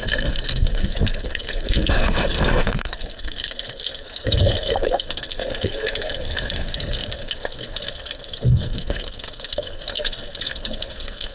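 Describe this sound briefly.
Underwater water noise around a diver's camera, with fine steady crackling.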